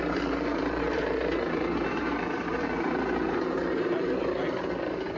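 Motorised vibrating floor of a Halloween walkthrough tunnel, running with a steady mechanical rumble and buzz that shakes underfoot. It eases slightly near the end.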